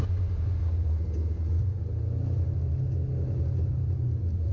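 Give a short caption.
Side-by-side UTV engine running steadily as it drives a rough dirt trail, a loud low drone heard from on board.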